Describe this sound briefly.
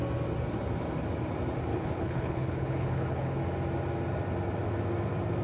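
Steady running noise of a vehicle driving along a road: engine and tyre rumble with a few held low hums.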